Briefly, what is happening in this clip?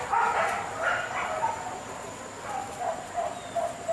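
A pack of hunting dogs barking and yelping over and over as they chase a wild boar, with several dogs calling at once.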